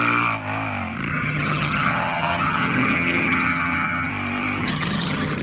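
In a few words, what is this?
motorcycle engine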